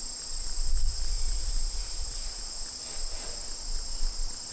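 Steady high-pitched chorus of insects in the surrounding trees, with an uneven low rumble on the microphone that is loudest about half a second in.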